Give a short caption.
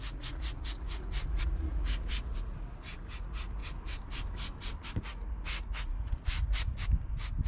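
Hand-pumped spray bottle of engine degreaser squirted over and over into a car's engine bay.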